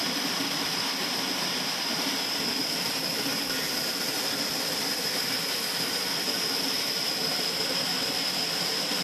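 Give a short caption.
Sawmill band saw cutting lengthwise through a large log: a steady mechanical noise with a high-pitched whine.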